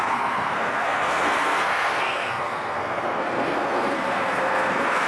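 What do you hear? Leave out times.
Steady rushing noise of road traffic passing on the bridge.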